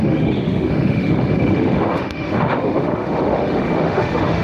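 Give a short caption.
Vehicle running along a road, with wind rumbling on the microphone and a faint steady high whine under it.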